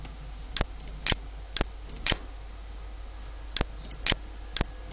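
A steady low hum with sharp clicks about two a second, in two runs of four with a pause of about a second and a half between them. The level dips briefly at each click.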